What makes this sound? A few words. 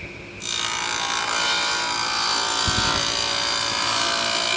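table saw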